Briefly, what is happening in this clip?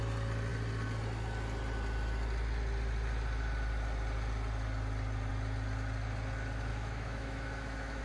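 Diesel engine of a wheel loader working under load as it reverses and pushes its bucket through a heap of composting manure.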